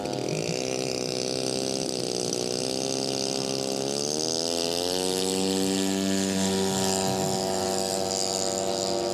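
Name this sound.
model aircraft engine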